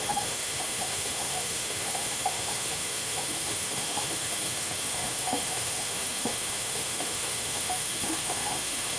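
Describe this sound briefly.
A faucet runs steadily into a plastic tub that overflows into a stainless steel sink: an even hiss of pouring and splashing water, with a couple of brief ticks.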